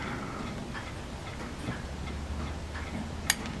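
A clock ticking faintly, with one sharp click about three and a half seconds in as the metal tweezers slip off a tiny plastic model part and send it flying.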